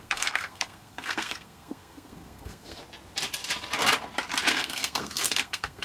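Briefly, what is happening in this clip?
Pages of a Lighthouse stamp album being turned by hand.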